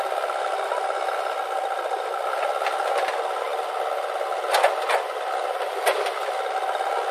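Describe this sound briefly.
Diesel engine of a JCB 3DX backhoe loader running steadily under digging work, heard thin with no bass. A few sharp knocks sound over it.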